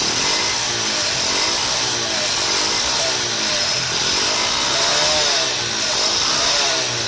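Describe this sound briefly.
Honda Prima motorcycle's four-stroke engine, running with Fanta in place of engine oil, revved again and again.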